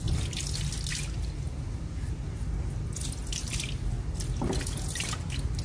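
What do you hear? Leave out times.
Water dripping and splashing in small, irregular drops over a steady low rumble, as when a puppy is being washed.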